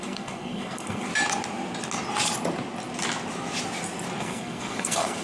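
A few faint clicks and light taps over low room noise, the loudest about four and a half seconds in.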